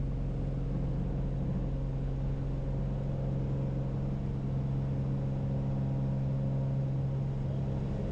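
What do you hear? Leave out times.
Single-engine propeller plane's engine at take-off power, a loud steady drone heard from inside the cabin through the take-off roll and climb.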